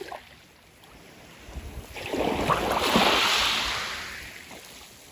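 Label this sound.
waves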